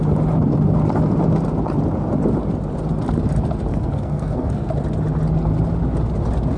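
Suzuki Sidekick 4x4 driving over rough gravel, heard from inside the cabin: a steady low engine hum over tyre rumble, with scattered ticks and knocks from stones and the bouncing body.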